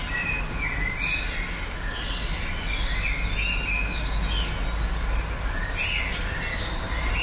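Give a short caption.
Dawn chorus of songbirds: several birds singing short, varied, overlapping phrases throughout, over a steady low rumble.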